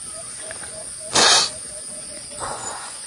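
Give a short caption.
Steady high-pitched insect chorus of the early morning outdoors.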